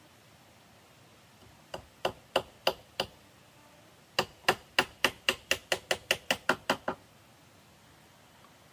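Hammer knocking on bamboo at a fence post: five blows about two seconds in, then after a short pause a quicker run of about a dozen, roughly four a second.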